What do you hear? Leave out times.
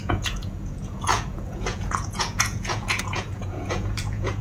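Close-miked chewing and biting of a spicy long-bean salad with raw green vegetables, with many crisp crunches and wet mouth clicks in no set rhythm, over a steady low hum.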